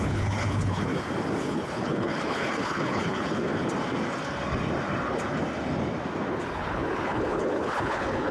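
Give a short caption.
Strong gusty wind buffeting the microphone, mixed with the engine noise of a jet airliner.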